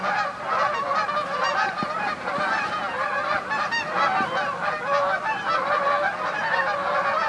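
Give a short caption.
A large flock of sandhill cranes calling as it flies overhead: many calls overlapping into a continuous chorus.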